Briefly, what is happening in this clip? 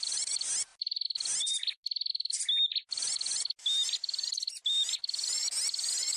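Prinia (prenjak) lure call.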